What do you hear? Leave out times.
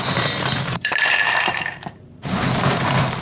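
Caramel-coated popcorn being handled and eaten. Hands first break apart sticky clumps in a metal bowl with a dense crackling. After two brief dropouts, a person crunches and chews the popcorn, with sharp crunches at irregular intervals.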